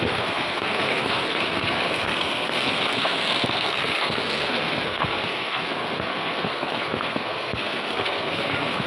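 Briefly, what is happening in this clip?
Heavy rain falling steadily on an umbrella held overhead and on the wet concrete lane, a dense, even patter that eases slightly in the later part.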